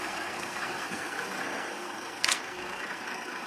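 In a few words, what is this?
engine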